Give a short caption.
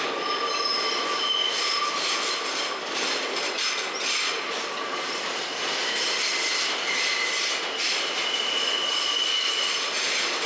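New York City subway trains in the station: an R160B pulling out as an R46 pulls in on the far track, steel wheels squealing and clattering over the rails.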